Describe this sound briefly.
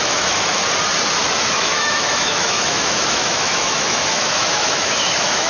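Indoor water park ambience: a steady wash of running and splashing water from fountains and water-play structures, with the faint hubbub of a crowd of people underneath.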